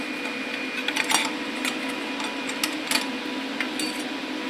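Light, scattered clicks and taps of a Yamaha WR250X's EXUP valve cover being worked loose by hand, over a steady background hum.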